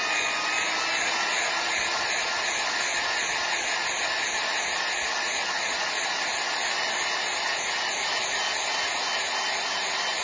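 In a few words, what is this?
electric drill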